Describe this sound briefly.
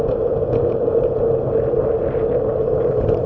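Road and traffic noise picked up by a bicycle-mounted camera, with no voice.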